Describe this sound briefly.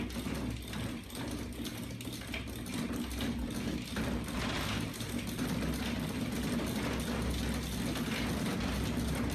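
Chain drive, belt pulleys and spinning rear wheel of a homemade magnet-engine pedal-assist rig on a bicycle, running with a steady hum and fast, dense mechanical clicking and clatter.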